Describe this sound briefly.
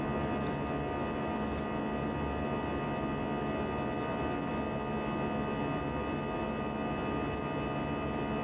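Steady cabin noise inside an Airbus A320 during the climb after takeoff: the jet engines and airflow make an even rushing drone with several steady humming and whining tones over it.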